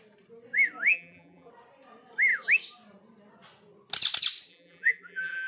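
Parrot whistling: two short swooping whistles that dip and then rise, a loud harsh squawk about three and a half seconds in, then a longer whistle near the end.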